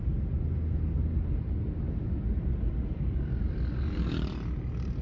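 Steady low rumble of a car's engine and tyres on the road, heard inside the cabin while driving. About four seconds in, a brief whoosh as an oncoming motorcycle passes.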